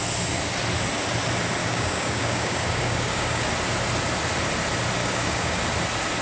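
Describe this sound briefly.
MNTOOLS MTWBS1300R-R wide-belt sanding machine running as a laminated wood board feeds in on its roller conveyor: a steady rushing noise over a low hum.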